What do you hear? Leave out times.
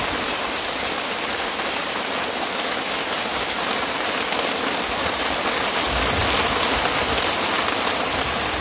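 Steady rain falling, an even hiss.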